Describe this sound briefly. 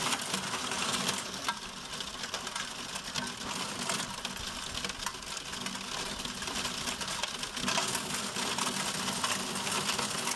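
Heavy wind-driven rain in a severe thunderstorm, the drops pelting in a dense, rapid patter over the rush of strong wind.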